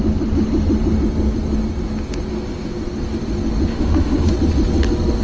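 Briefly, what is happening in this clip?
Steady low rumble of motor vehicle traffic, with a few faint clicks scattered through it.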